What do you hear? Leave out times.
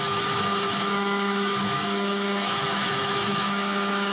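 CNC router spindle running steadily while its cutter engraves a 3D relief into an aluminium plate: a steady whine over the hiss of the cut.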